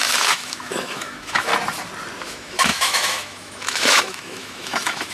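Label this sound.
coconut husking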